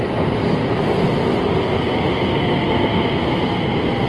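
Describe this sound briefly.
Hiroshima Electric Railway 5200-series low-floor tram no. 5205 pulling away from the station and running off along the track: a steady rumble of wheels on rail with faint steady tones above it.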